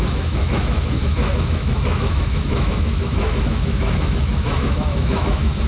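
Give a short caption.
Steady low rumble of a moving train on the railway.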